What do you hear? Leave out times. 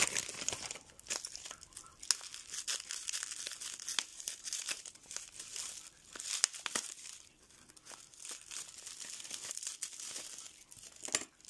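Plastic wrapping film crinkling and crackling as it is cut open with small scissors from around a jar.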